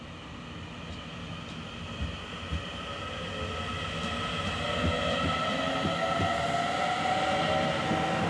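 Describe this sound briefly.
Taiwan Railway EMU900 electric multiple unit pulling out and accelerating past. Its traction motors whine in several tones that rise steadily in pitch as it gathers speed, over the rumble of its wheels on the rails.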